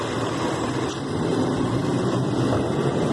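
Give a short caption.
Automated side-loader garbage truck at work: its engine runs steadily while the hydraulic lift arm operates, with a few knocks and clanks from the arm and carts.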